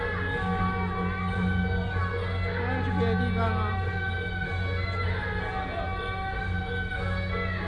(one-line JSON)
{"title": "迪化街一段307巷, Taipei City - temple festivals", "date": "2017-06-05 18:46:00", "description": "Traditional temple festivals, “Din Tao”ßLeader of the parade", "latitude": "25.06", "longitude": "121.51", "altitude": "10", "timezone": "Asia/Taipei"}